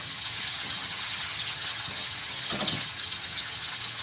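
Chopped onions and bay leaves frying in hot oil in a metal kadai: a steady sizzle, with a faint knock twice.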